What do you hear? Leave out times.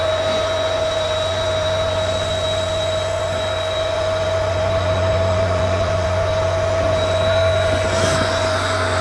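The built-in battery-powered electric air pump of a Hazli Ventura inflatable foam sleeping pad runs with a steady whine, inflating the pad.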